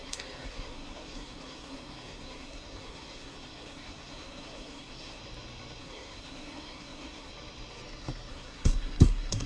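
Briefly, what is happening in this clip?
Computer keyboard and mouse clicks over a faint steady low hum.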